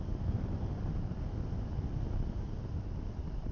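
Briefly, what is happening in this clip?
Wind rushing over the microphone of a moving motorcycle, over the running engine.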